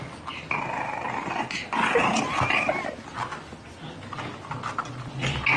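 A puppy growling in short bouts while it plays with a person's teasing hand.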